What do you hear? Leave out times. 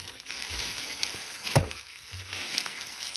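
Gloved hands kneading and squeezing a damp paste of recycled powder and water in a bowl: soft crumbly crunching and squishing, with irregular dull thumps and sharp clicks as the hands press the mass against the bowl.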